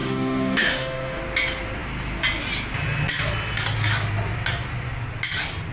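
Metal spatula scraping and knocking against a wok while stir-frying vegetables and egg, in irregular strokes about once or twice a second.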